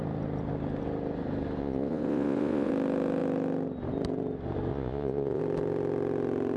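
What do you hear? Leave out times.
Husqvarna Nuda 900's parallel-twin engine under way, pulling up through the revs and easing off again and again, its pitch climbing with each pull and dropping at each gear change or roll-off.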